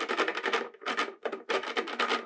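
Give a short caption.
Tip of a kitchen knife scraping the bottom of a plastic bucket in quick bursts of short strokes, with brief pauses between them, shaving off the rough plastic burrs left around holes melted through with a hot wire.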